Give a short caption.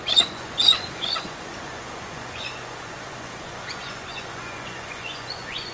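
Birds calling.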